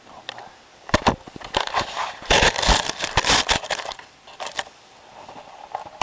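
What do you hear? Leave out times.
Hands handling and arming a small spring-loaded bow-net bird trap close to the microphone.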